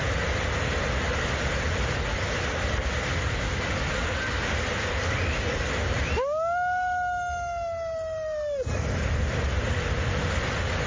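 Steady roar of a monsoon-swollen waterfall in heavy flow. About six seconds in, the water noise cuts out and a single held, whistle-like tone with a slight swoop sounds for about two and a half seconds, then the roar returns abruptly.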